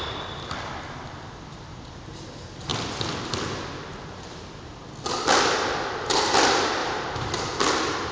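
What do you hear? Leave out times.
A squash ball being struck by rackets and smacking off the walls of a squash court in a series of sharp hits that ring in the reverberant court, coming in quick runs during rallies with pauses between them.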